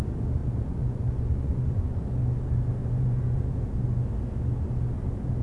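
A steady low hum with a faint rumble beneath it, unchanging throughout.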